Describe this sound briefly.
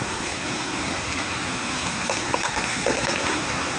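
Wood cooking fire crackling with sparse sharp pops over a steady hiss.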